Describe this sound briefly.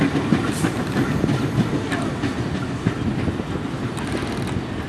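New York City Subway train passing close by on elevated track.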